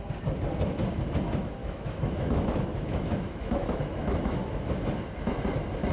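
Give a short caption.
Limited express electric train running past on the station tracks, its wheels clacking over rail joints.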